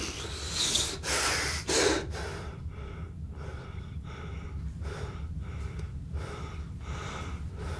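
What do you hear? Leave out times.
A beaten, injured man's heavy, ragged breathing.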